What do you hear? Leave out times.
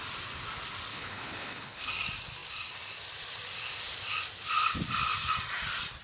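Water from a garden hose spraying onto a lawn edger's engine and plastic deck, a steady hiss and splash.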